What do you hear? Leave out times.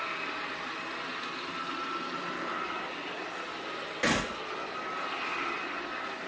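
Airmade Glide S cordless wet-mop cleaner running quietly as it is pushed over the floor, its motor and dual rotating brush rollers giving a steady low hum with a faint whine.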